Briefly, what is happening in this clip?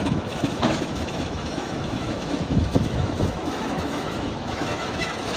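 A pair of British Rail Class 25 diesel locomotives with Sulzer six-cylinder engines running away along the adjacent line, their engine sound slowly fading. Wheels click over the rail joints a few times.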